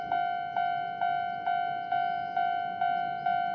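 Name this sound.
crossing bell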